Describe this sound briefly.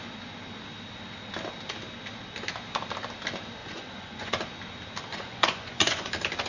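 Typing on a PFU HHKB Pro2 keyboard's Topre switches, lubed and fitted with o-rings, giving a damped thock. The keystrokes come in irregular bursts with short pauses between them.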